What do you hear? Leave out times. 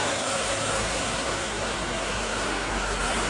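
Jet airliner engines heard from afar: a steady rushing noise with a low hum underneath.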